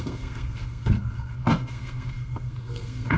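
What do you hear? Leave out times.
Four sharp knocks and clunks from a circular saw and lumber being handled.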